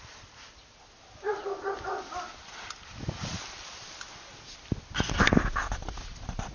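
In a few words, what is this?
puppy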